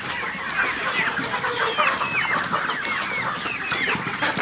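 A large flock of desi (country-breed) chickens clucking and calling, many short calls overlapping one another without pause.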